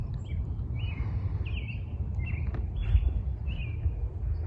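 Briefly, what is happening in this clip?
Eastern grey squirrel barking its alarm call.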